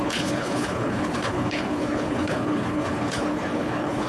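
Toys being handled: about half a dozen light, sharp clicks and taps at irregular intervals, over a faint steady hum.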